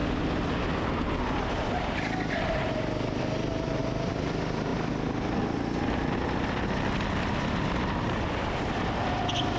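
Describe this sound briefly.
Go-kart engine heard close up from the driver's seat, its pitch rising and falling as the kart accelerates out of corners and lifts off into them.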